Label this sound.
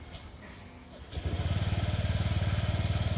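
engine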